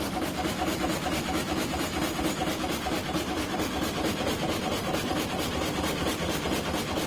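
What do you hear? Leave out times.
Bolinders vertical frame saw running and sawing through a log, its blade frame stroking up and down with a steady, fast, rhythmic clatter.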